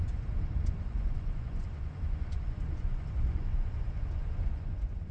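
Pickup truck driving on a country road, heard from inside the cab: a steady low rumble of engine and road noise.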